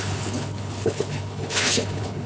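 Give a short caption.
Cotton sheeting rustling as it is handled and folded, with scattered small clicks and knocks at irregular moments over a steady low electrical hum.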